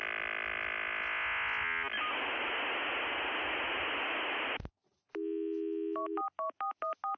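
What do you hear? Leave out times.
Dial-up modem connection sound as heard down a phone line. It starts with beeping handshake tones.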